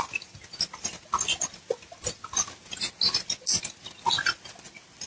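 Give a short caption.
Light rain.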